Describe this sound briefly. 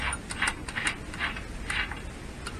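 Light metallic clicking as a tab washer and nut are fitted by hand onto the Triumph Bonneville gearbox sprocket.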